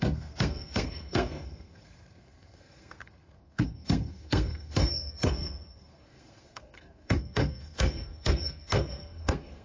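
Hammer driving roofing nails through asphalt starter shingles: three runs of about five or six sharp blows each, a few seconds apart, with a short high ring after some of the blows.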